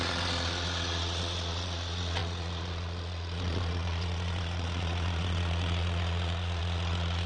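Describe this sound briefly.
New Holland 3600 tractor's three-cylinder diesel engine running steadily under load as it pulls a tine cultivator lowered to full depth in low range. The engine holds its speed without bogging down.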